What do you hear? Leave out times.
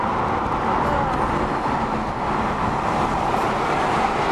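Steady road and tyre noise with engine hum from a car driving at freeway speed, heard inside the car's cabin.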